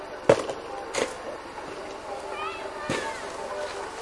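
A sharp knock about half a second in, the loudest sound here, followed by two fainter knocks, one soon after and one near the end.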